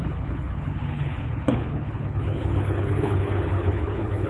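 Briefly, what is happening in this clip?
Low, steady rumble of a running vehicle.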